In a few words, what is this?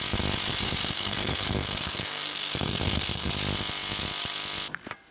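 welding arc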